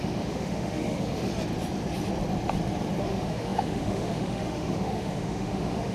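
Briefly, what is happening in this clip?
Douglas C-47's twin Pratt & Whitney R-1830 radial engines running steadily at low power, a loud, even drone.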